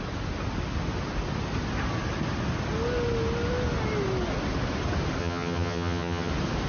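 Steady rush of falling water from an indoor waterfall. A faint voice is heard briefly about two and a half seconds in.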